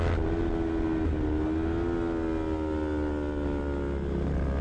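Kawasaki Z250's 249 cc parallel-twin engine running through a Prospeed aftermarket exhaust while riding at a fairly steady throttle, its note sagging slowly lower and then dropping about four seconds in. Wind rumble on the helmet microphone sits under it.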